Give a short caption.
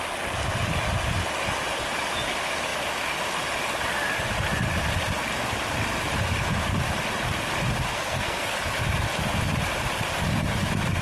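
Shallow river water rushing steadily over a rocky riffle, with wind buffeting the microphone in low gusts at several points.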